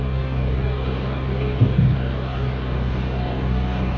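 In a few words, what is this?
skid steer engine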